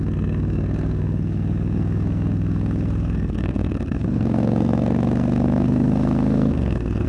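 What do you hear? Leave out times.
Triumph Scrambler 1200 XC's 1200 cc parallel-twin engine under way, its note climbing and dropping back several times as the bike accelerates and changes gear.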